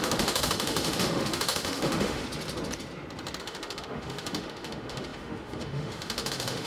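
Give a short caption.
Passenger train of 2016 INKA K1 coaches running.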